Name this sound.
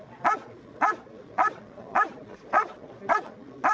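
dog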